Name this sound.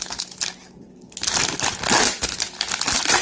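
foil wrapper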